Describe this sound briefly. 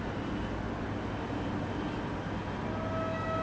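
H0-scale model railway sound horn.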